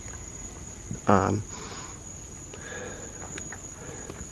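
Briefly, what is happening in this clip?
Crickets trilling steadily in the night, one continuous high-pitched chorus.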